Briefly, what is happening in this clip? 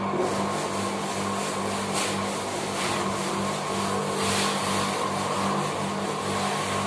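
Chalkboard duster rubbing across a chalkboard in repeated wiping strokes, over a steady background hum.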